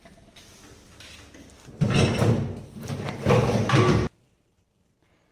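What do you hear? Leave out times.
Stored metal rods, pipes and junk being pulled about and shifted by hand, in two loud spells of scraping and clattering with a quiet gap between.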